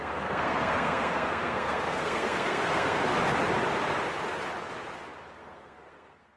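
Small waves breaking and washing up on a sandy shore. The surf swells louder around the middle, then fades out to silence near the end.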